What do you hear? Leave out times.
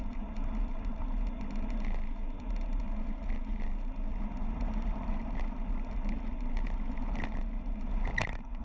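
Wind buffeting the microphone and tyres running over rough ground at speed on a mountain-bike descent, a steady rumbling rush.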